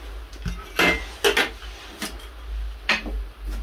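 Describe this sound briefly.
A string of separate clicks and knocks from measuring tools, a folding rule and a square, being handled and set down on an MDF board.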